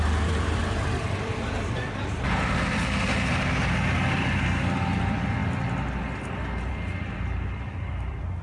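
Tourist road train's engine running as it drives past with its open carriages. About two and a half seconds in the sound jumps suddenly louder, then fades gradually as the train moves away.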